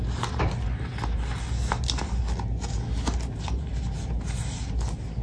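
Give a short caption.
Soft plastic rustling and crinkling with many small irregular clicks and taps as photocards are slid into the clear plastic pockets of a binder page.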